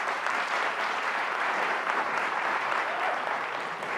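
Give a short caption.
Audience applauding: many hands clapping, steady and even.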